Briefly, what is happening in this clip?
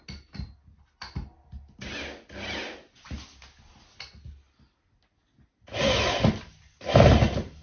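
Handheld power drill run in a series of short bursts into wooden battens, with knocks of wood being handled.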